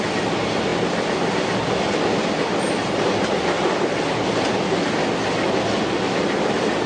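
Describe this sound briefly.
A long freight train of container wagons passing steadily, its wheels running on the rails with a continuous loud clatter.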